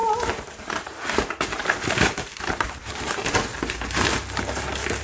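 A pink padded bubble mailer and the stiff clear plastic packaging inside it crinkling and crackling as they are handled, with a short hum from a person's voice at the very start.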